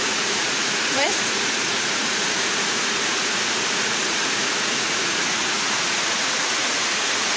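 Steady, even hiss of heavy rain.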